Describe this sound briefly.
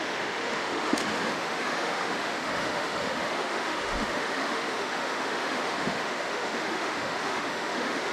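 Mountain stream rushing steadily.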